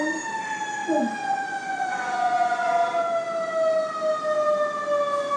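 Fire truck siren winding down: one long tone that slowly falls in pitch.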